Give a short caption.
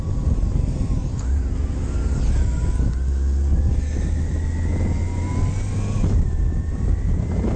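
Motorcycle engine accelerating on the road.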